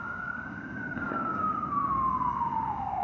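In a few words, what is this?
siren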